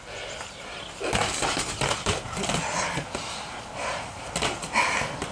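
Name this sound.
boxing gloves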